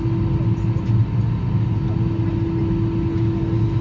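Airbus A320 jet engines idling, heard inside the cabin: a steady low rumble with a constant hum.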